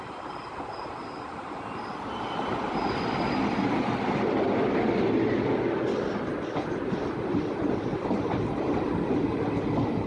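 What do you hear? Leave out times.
Passenger train running, heard from beside its coaches: wheels clattering over the rails.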